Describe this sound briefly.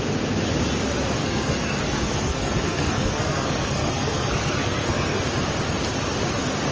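Floodwater rushing across a road in a steady, unbroken roar of flowing water.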